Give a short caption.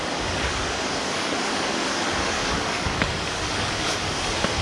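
Steady rush of wind on the microphone mixed with ocean surf.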